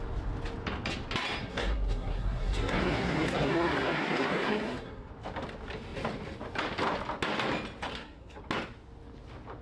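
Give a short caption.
Clattering knocks and bangs of a metal hand truck and stacked plastic soda delivery crates being moved and set down on a tile floor.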